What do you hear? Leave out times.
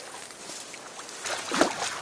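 A hooked sea trout thrashing at the water's surface, splashing in repeated bursts.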